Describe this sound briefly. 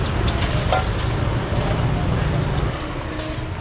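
Busy street-food stall noise.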